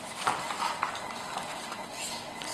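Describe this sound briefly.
Paper pages of a hand-sewn notebook rustling and shifting as the signatures are handled and linen thread is drawn through the sewing holes: a string of short, soft rustles.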